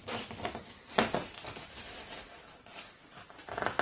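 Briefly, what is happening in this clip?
Woven fiberglass roving cloth rustling and crinkling as hands smooth and wrap it around a polystyrene frame, an irregular run of scratchy handling noises and small clicks.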